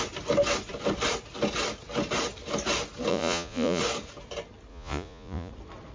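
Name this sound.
tap, slicer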